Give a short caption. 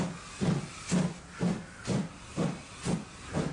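Two-cylinder class 50 steam locomotive 50 3648 passing close by under steam.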